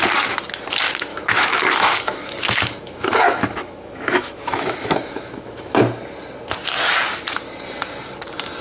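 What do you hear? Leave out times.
A sealed hockey card box being opened by hand and its foil card packs handled: irregular crinkling and crackling of plastic wrap and foil wrappers.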